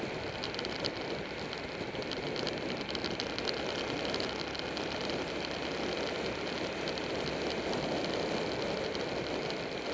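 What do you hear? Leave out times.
Motorcycle engine running at road speed with steady wind rush on the mounted camera, holding fairly constant through sweeping curves.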